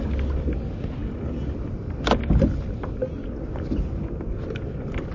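Small waves slapping against the hull of a plastic fishing kayak, with scattered knocks and splashes, the loudest a little over two seconds in, over a steady low wind rumble on the microphone.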